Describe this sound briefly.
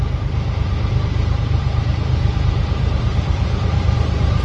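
Diesel freight locomotives heading an oil train, approaching. Their deep engine rumble carries a faint steady whine above it and grows steadily louder as they draw near.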